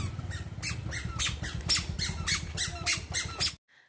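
A Bajaj Pulsar 150's single-cylinder engine running and fading as the motorcycle pulls away, over a steady run of short high squeaks, about three a second. Everything cuts off suddenly near the end.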